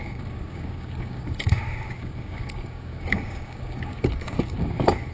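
Scattered knocks and bumps of dive gear being handled on a plastic kayak, about five sharp ones, muffled by a waterproof camera housing, over a faint steady low hum.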